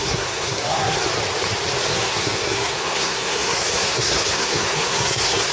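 Wind buffeting the microphone over a steady wash of sea waves along a rocky shore.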